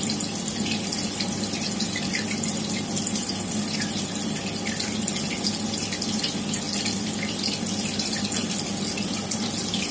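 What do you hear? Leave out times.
Reef aquarium water circulating, with a steady trickle and many small drips and splashes over a steady low hum.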